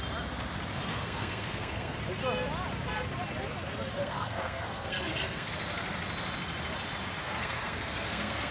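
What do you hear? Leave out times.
Roadside traffic noise with a vehicle engine running steadily, horns tooting briefly a few times, and people's voices mixed in.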